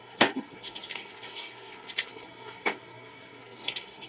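Bubble wrap and tape around a small package being handled and picked open by hand, crinkling and crackling with a few sharp snaps. The loudest snap comes about half a second in, with two more near two and three seconds.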